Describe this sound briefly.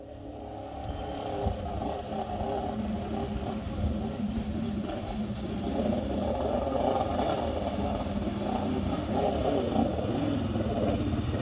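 Krash Footrocket stand-up freestyle jet ski's engine revving up and down as it is ridden hard, its pitch rising and falling with the throttle.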